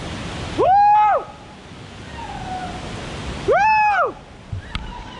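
Rushing water of a small waterfall in a rocky gully, a steady hiss, broken twice by a loud, high call about half a second in and again about three and a half seconds in. Each call lasts about half a second and rises then falls in pitch.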